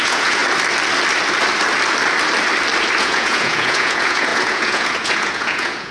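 Audience of a seated hall applauding steadily, the clapping dying away about five and a half seconds in.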